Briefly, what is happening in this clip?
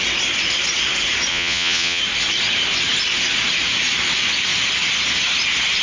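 Many birds calling at once from dense palm trees, a steady, high-pitched chattering din that does not let up.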